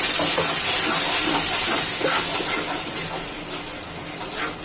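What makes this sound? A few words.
frying food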